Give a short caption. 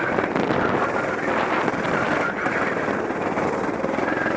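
Go-kart engine running hard under the driver, its pitch rising and falling over and over as the kart accelerates and slows through the lap.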